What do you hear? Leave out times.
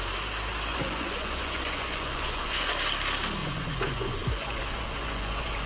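Chopped red chilies and garlic sizzling in hot oil in a metal wok.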